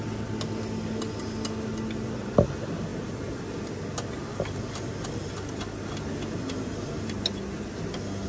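Steady low hum with scattered light ticks and a few knocks from hand work on a car's exhaust downpipe under the bonnet; the loudest is one sharp knock about two and a half seconds in.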